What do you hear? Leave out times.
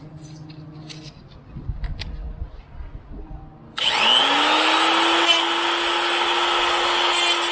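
Corded angle grinder with a cut-off wheel cutting through a dirt bike's steel drive chain, jammed against the front sprocket after being thrown.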